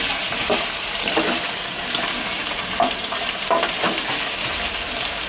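Cauliflower florets frying in oil in a nonstick kadhai: a faint, steady sizzle, with a wooden spatula stirring and scraping the pan in several short strokes.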